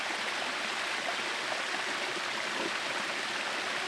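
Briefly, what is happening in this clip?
Steady rush of running water, an even hiss without pauses or rhythm.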